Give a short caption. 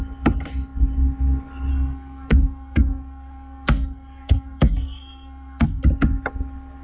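Irregular computer keyboard keystrokes and mouse clicks, sharp taps with dull low thumps, over a steady electrical hum.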